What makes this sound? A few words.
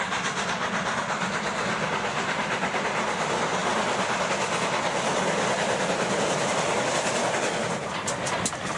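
steam train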